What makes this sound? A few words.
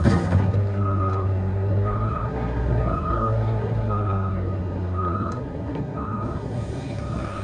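reversing alarm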